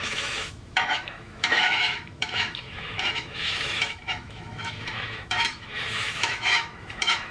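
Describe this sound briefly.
Close-up eating noises: noodles slurped straight off a metal tray, with wooden chopsticks repeatedly clicking and scraping against the metal.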